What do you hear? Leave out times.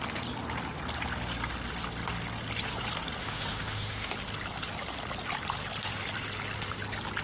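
Water pouring from a garden hose into a soil furrow, a steady trickling run of water. A few sharp clicks cut through it.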